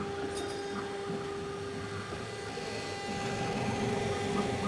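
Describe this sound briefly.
Spindle motor of a 1200Y CNC rotary engraving router running with a steady high whine.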